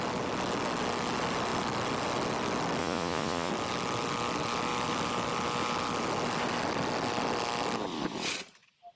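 DLE-222 four-cylinder two-stroke gas RC aircraft engine idling steadily at about 3,600 rpm with its propeller turning, then stopping abruptly about eight seconds in.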